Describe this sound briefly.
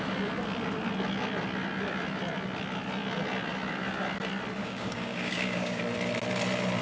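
An engine running steadily with a constant hum.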